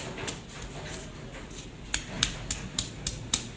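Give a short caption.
Stone pestle pounding and grinding chillies and garlic in a volcanic stone mortar: irregular light knocks and clicks.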